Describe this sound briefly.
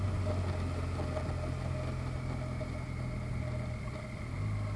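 Motorcycle engine running steadily under way.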